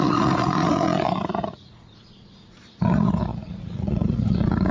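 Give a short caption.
Big cats roaring and growling as they wrestle in play, in two spells.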